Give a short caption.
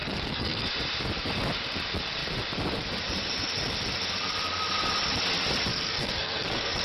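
Rhaetian Railway train running on the curve, heard from an open carriage window: a loud, steady rush of wind buffeting the microphone over the rumble of wheels on rails.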